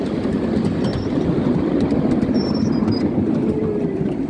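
Miniature railway train running along the track: a steady rumble of wheels on rail with scattered light clicks.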